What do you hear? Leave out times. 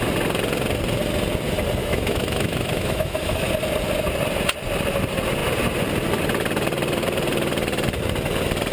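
Sodikart RT8 rental kart engine running under load through a lap, its pitch rising and falling gently with speed, over a steady rushing noise.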